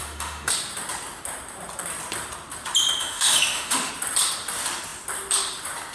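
Table tennis ball clicking sharply off rackets and the table in a fast rally, an irregular run of quick pings.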